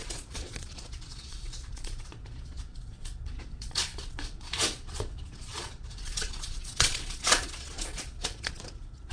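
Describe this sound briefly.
Hockey trading cards being handled and sorted by hand: irregular sharp clicks and taps as cards are flicked and set down on a tabletop, with some crinkling.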